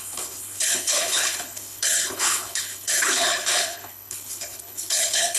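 Spoon stirring rice into the masala in a pot, scraping against the pot in several uneven strokes.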